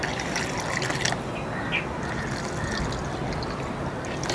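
Water poured from a plastic mug onto the soil of a freshly planted rain lily pot, faint and steady.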